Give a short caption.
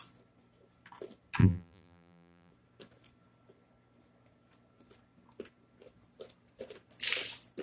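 Crispy pork skin crackling and crunching in short irregular bursts as it is broken up and chewed.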